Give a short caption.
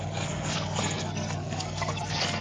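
Ticon 30 sailboat under way.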